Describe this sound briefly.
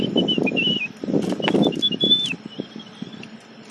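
A power wrench runs in short rattling bursts on the injector hold-down bolts of a Toyota 2KD diesel cylinder head.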